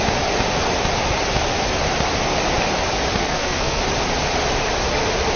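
Steady, loud rushing noise picked up by a treetop nest camera's outdoor microphone, even throughout, with no bird calls standing out.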